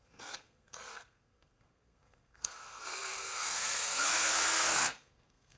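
Cordless drill/driver backing out an electrical outlet's mounting screw. There are a couple of short clicks first, then the motor runs for about two and a half seconds, louder in the last second, and stops abruptly.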